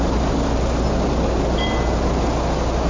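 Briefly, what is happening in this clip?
Steady background noise: a constant low hum under a broad rumbling hiss.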